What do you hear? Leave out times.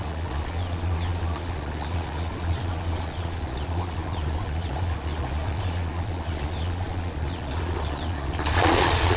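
Wind buffeting the microphone as a steady low rumble.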